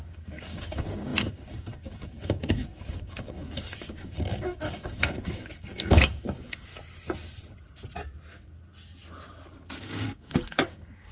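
Plastic fuel-line quick-disconnect being worked loose by hand: scattered scraping and clicking, with a sharper knock about five and a half seconds in and more clicks near the end.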